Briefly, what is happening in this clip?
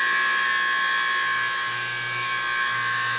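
Vintage Andis Junior Deluxe electric hair clipper, dated by its patents to the 1920s, running with a steady, smooth buzz.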